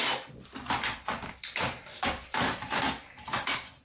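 Handling noise as a laptop hard drive in its metal caddy is fitted into the drive bay: a short, loud burst of handling noise at the start, then a series of light clicks and knocks from plastic and metal parts.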